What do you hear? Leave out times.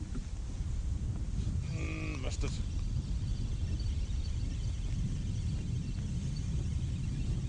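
Strong wind buffeting the microphone, a steady low rumble throughout.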